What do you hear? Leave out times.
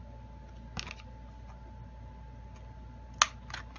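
Plastic back cover of a Samsung Galaxy A21s being pried off with a thin opening pick run around its edge.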